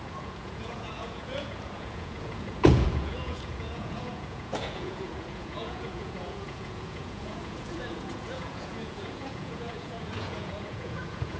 Biesentaler Straße, Soldiner Kiez, Wedding, Berlin, Deutschland - Biesentaler Straße 6, Berlin - Quiet Sunday afternoon
Biesentaler Straße 6, Berlin - Quiet Sunday afternoon.
[I used the Hi-MD-recorder Sony MZ-NH900 with external microphone Beyerdynamic MCE 82]
Biesentaler Straße 6, Berlin - Ein ruhiger Sonntnachmittag.
[Aufgenommen mit Hi-MD-recorder Sony MZ-NH900 und externem Mikrophon Beyerdynamic MCE 82]
4 October 2012, 17:17